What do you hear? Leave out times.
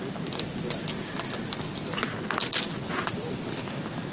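A cat chewing on a small bunny.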